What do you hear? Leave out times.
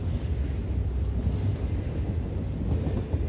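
Train rolling past at close range: a steady, loud rumble with the wheels clacking over the rail joints.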